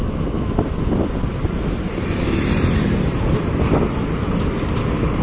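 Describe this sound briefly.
Wind rumbling over the microphone of a moving motorcycle, mixed with engine and road noise, steady throughout.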